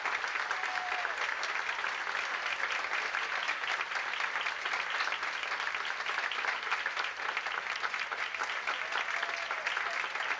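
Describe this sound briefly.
Theatre audience applauding steadily after a stage performance, with a few brief whoops rising above the clapping.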